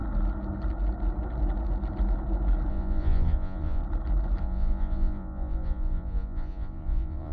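Riding a Hiboy S2 Pro electric scooter: steady, loud wind noise on the microphone and tyre rumble on wet pavement. The hub motor's faint whine falls in pitch as the scooter slows for a turn, then rises again as it speeds back up near the end.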